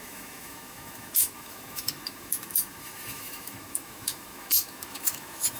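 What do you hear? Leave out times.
Steel pick clicking and scraping against a diecast toy truck's metal body as it is pried apart, in scattered sharp ticks and short bursts of scraping.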